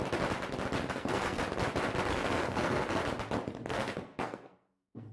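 A string of firecrackers going off, a rapid crackle of many overlapping bangs that stops about four seconds in. One more single sharp bang follows near the end.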